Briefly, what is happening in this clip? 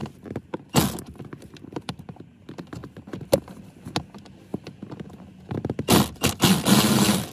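Cordless drill-driver running in three short bursts as it backs out the blower motor's three 8 mm screws.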